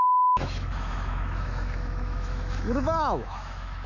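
A censor bleep, a steady 1 kHz tone, for about half a second. Then the steady low rumble of a vehicle on the move, with a man's short shout rising and falling in pitch about three seconds in.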